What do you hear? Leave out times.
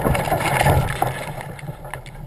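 Jeep Wrangler TJ engine running steadily.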